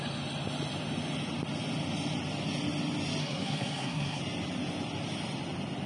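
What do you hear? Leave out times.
Sumitomo SH350LHD hydraulic excavator's diesel engine running steadily as it works.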